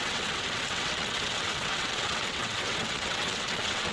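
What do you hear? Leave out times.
Steady rain falling on a car's windshield and body, heard from inside the cabin.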